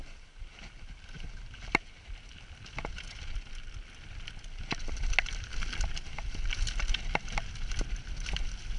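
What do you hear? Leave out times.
Mountain bike ridden along a muddy woodland trail, heard from a camera on the rider: a steady low rumble of wind on the microphone and tyres on mud, broken by frequent sharp clicks and rattles from the bike over bumps.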